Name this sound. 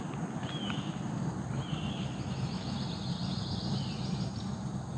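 bird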